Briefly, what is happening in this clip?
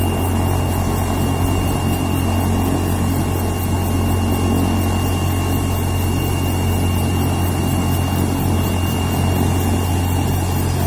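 AgustaWestland helicopter running on the ground with its main rotor turning: a steady, loud rotor and engine drone with a constant high turbine whine.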